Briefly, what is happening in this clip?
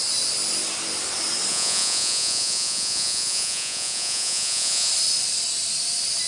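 Small RC quadcopter's motors and propellers running in flight, a steady high-pitched whine over a hiss, the whine's pitch wavering up and down as it hovers and manoeuvres.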